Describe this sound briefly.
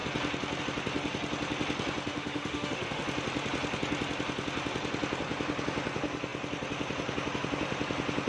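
Engine-driven portable circular sawmill running with a steady pulsing beat while its large circular blade rips lengthwise through a log.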